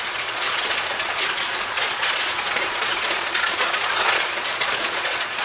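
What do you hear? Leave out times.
Lego Great Ball Contraption modules running together: a dense, steady clatter of many small plastic balls rolling, dropping and tapping on Lego parts, over the whir of the motor-driven mechanisms.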